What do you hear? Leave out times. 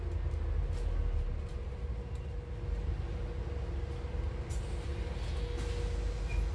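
A Scania N280UD double-decker bus driving, heard from the upper deck: its compressed-natural-gas Scania DC09 engine and Voith four-speed automatic give a steady low rumble, with a whine that wavers in pitch.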